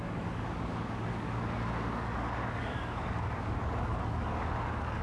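Steady low hum of distant road traffic.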